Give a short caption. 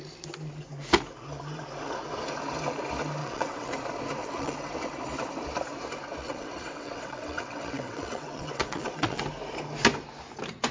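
AEG Electrolux Lavamat washing machine running, with a steady pulsing low hum.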